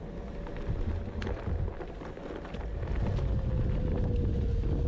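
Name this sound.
electric motor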